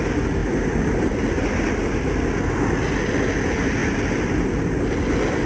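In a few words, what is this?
boat engine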